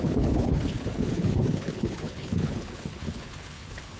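A roll of thunder over heavy rain. The low rumble rolls on in waves and fades by about three seconds in, leaving the steady hiss of rain.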